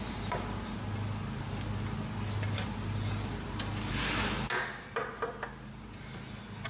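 Front gear cover of a Cummins diesel being fitted by hand onto the engine's gear housing: a few light clicks and knocks as it is shifted and seated. The sharpest knock comes about four and a half seconds in, then three quick clacks, all over a steady low hum.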